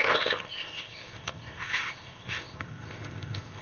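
Water splashing onto a pile of dry coconut husk fibres in short bursts, the loudest right at the start and a few smaller ones about two seconds in, as the fibres are wetted to soak before being made into coco peat.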